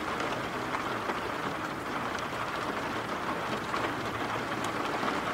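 Steady rain falling, a faint even hiss with scattered soft drop ticks.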